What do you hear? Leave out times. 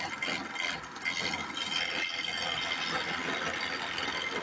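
Wood lathe spinning a square wooden blank as a hand-held turning tool roughs it round.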